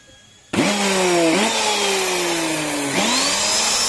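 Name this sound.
router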